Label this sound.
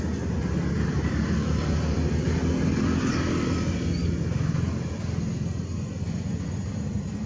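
engine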